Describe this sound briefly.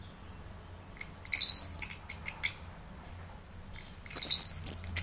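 Orange-headed thrush (anis merah) singing in separate phrases.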